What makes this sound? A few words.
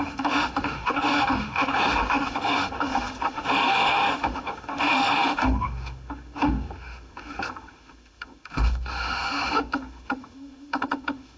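sailboat winch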